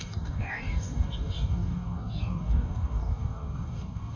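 Birds chirping in short, scattered calls, over a steady low rumble.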